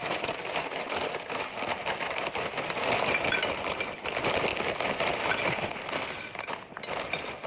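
A crinkly plastic tortilla-chip bag rustling as tortilla chips are shaken out of it and tumble onto a plate. A continuous dense crackle of many small clicks.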